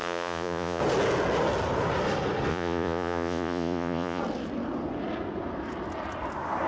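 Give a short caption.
MiG-21 LanceR-C fighter jet's engine running in afterburner through a pass and climb: a loud, continuous roar with sweeping, phasing tones that slide up and down.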